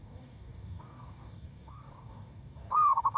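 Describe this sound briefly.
Zebra dove (perkutut) calling.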